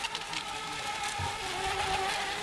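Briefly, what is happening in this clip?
Several small electric radio-controlled racing boats running flat out in a race: a steady high motor whine that wavers slightly in pitch, over a hiss.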